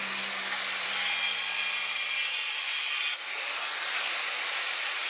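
Angle grinder grinding down the edge of a ceramic kamado heat-deflector (reflector) stone, a steady gritty hiss with a short break a little under three and a half seconds in.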